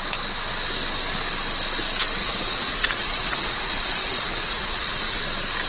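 A steady, high-pitched insect chorus with a continuous trill and short repeated chirps above it, faint overall, with a few faint clicks about half a second and one and a half seconds in.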